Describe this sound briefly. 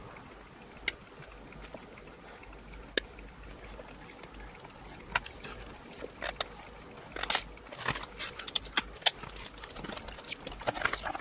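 Clicks, taps and light knocks of a circuit board and small parts being handled and turned over on a silicone work mat.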